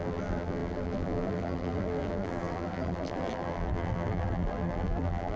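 Wind buffeting the microphone over a steady low outdoor rumble, with a stronger gust about four seconds in.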